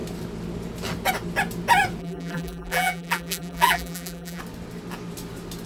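Dog's squeaky plush toy squeaking about five times in quick short squawks in the middle stretch, as a small dog mouths it.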